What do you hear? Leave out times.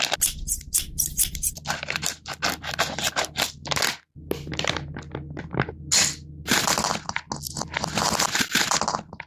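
Plastic candy pouch crinkling and tearing as it is opened and handled by hand, in a series of crackly bursts with short pauses.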